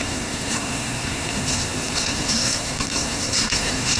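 Pages of a small notebook being turned by hand: faint paper rustles and a few soft ticks.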